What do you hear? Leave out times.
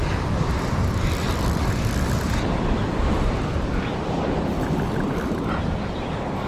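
Surf washing onto a sandy beach, a steady rush of noise, with wind buffeting the microphone.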